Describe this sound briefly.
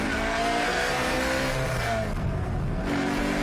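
Car engine under hard acceleration heard from inside the cabin, climbing in pitch and dropping back at the gear changes, with road and wind noise building as the speed rises.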